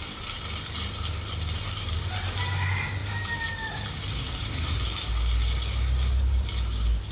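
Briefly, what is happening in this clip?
A fishing reel being cranked to fill it with braided line.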